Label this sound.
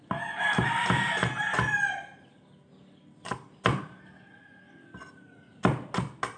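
knife chopping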